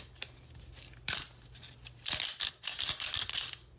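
A pistol slide being fitted back onto an SS80 (Polymer80 single-stack, Glock 43-pattern) frame: a few sharp clicks, then nearly two seconds of rapid clicking and scraping as the slide is worked along the frame rails.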